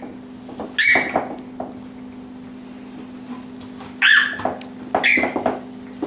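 A toddler's short, high-pitched squeals, four in all with gaps of a second or more between them. The first two slide down in pitch.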